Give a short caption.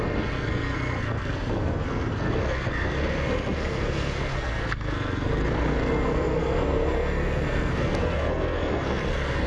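Kawasaki KLX300 dirt bike's single-cylinder four-stroke engine running while being ridden.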